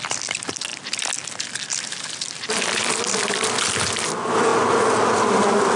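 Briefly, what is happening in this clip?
Dry crackling and crunching as a queen honeybee chews through the wax tip of her queen cell.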